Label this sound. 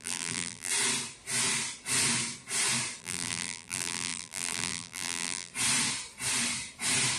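steam locomotive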